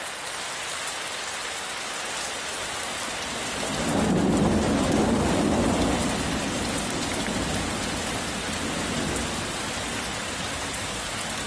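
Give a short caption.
Steady heavy rain hissing.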